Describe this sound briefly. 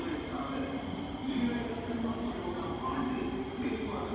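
Kawasaki C751B electric train running through the station without stopping, with a steady rumble of wheels on rail.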